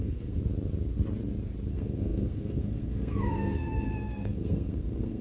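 Tabby cat purring steadily while being stroked, the low rumble close to the microphone. About two and a half seconds in, one brief, slightly falling high note sounds over the purr.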